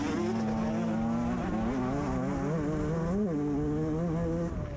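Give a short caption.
2014 TM 125 MX two-stroke motocross bike's engine being ridden hard, revving up through each gear and dropping back at shifts and corners, over and over. Heard from the rider's helmet, with a steady rushing noise under the engine.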